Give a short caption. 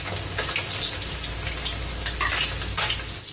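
Battered frog pieces deep-frying in hot oil in a steel wok, with a steady sizzle and many sharp crackles and pops.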